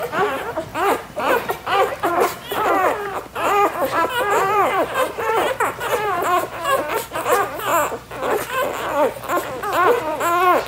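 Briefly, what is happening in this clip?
Litter of four-day-old Labrador retriever puppies nursing, with a constant overlapping chorus of short high squeaks and whimpers as they suckle and jostle at their mother's teats. The pups are very hungry: a feeding frenzy.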